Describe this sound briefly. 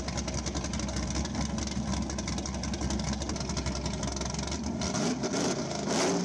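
A car doing a long burnout: its engine is held at high revs while the rear tyres spin on the line.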